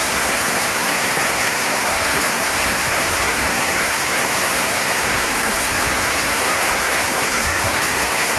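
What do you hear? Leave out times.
Shallow water rushing and splashing over rocks.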